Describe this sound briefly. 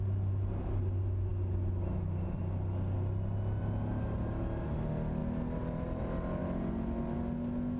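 Porsche 911 SC's air-cooled flat-six racing engine under full load, heard from inside the cabin: the engine note climbs with the revs and drops back at each gear change, several times over.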